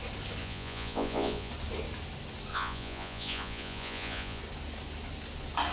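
A few light clicks and small knocks of kitchen containers and utensils being handled, over a low steady hum.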